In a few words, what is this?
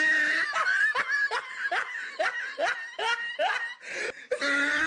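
laughter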